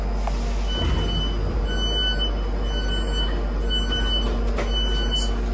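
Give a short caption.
Passenger door warning beeps on a Class 323 electric train.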